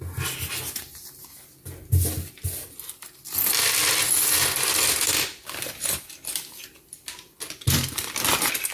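Plastic bag crinkling and being torn open, and small plastic building bricks spilling out and clattering onto a hard table, in irregular bursts, loudest about three and a half seconds in.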